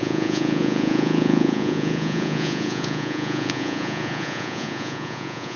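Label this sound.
vehicle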